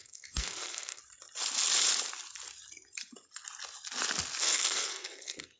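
A hand scraping and raking through dry soil and dead leaf litter, two rustling, crunching passes, with one sharp knock about half a second in.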